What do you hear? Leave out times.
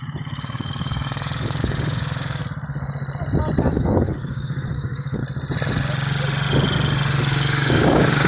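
Small 125cc ATV engine running and being ridden, its pitch rising and falling as the throttle is worked.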